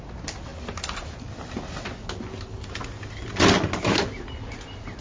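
Footsteps and small clicks on stone steps, then a paper delivery bag rustling as it is set down on a doorstep in two short bursts, about three and a half seconds in.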